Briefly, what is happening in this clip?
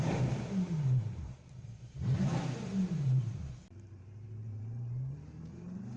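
BMW M5 F10's twin-turbo 4.4-litre V8 revved loud through an Eisenmann aftermarket exhaust: about ten sharp blips of the throttle, each rising and falling in pitch.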